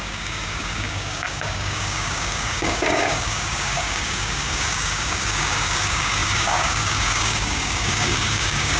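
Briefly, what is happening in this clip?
Chopped onions sizzling in hot oil in a frying pan, a steady frying hiss as they are tipped in and stirred.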